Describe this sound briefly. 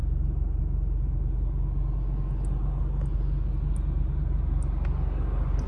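Street traffic: a steady low rumble.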